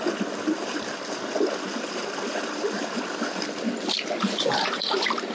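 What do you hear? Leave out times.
Shallow mountain stream running over rocks: a steady trickling, gurgling wash of water.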